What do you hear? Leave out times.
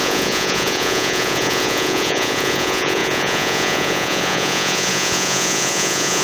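Industrial sewing machine motor running steadily, turning the belt-driven bobbin winder as a bobbin fills: a loud, even whir with a faint high whine.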